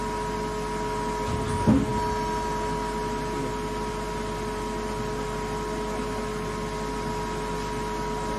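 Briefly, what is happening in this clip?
Gildemeister CTX210 CNC lathe running with a steady two-tone whine. Its tool turret indexes.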